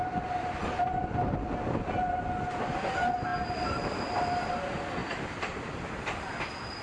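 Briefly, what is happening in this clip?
Passenger train running, heard from inside the carriage at an open window: a steady rumble with wheels clicking over the rail joints.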